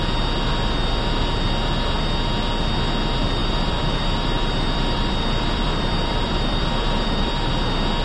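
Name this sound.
hum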